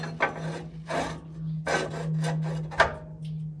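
Irregular scraping and rubbing strokes as a rubber body-mount bushing is worked against the car's steel frame, over a steady low hum.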